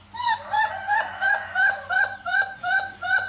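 Newborn baby macaque crying: a rapid, rhythmic run of about ten short, high calls, roughly three a second, starting about half a second in.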